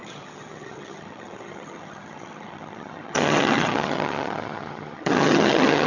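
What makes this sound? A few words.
firework shell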